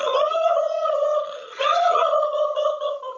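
A person crying loudly in long, wavering, high-pitched wails, two of them, dying away near the end.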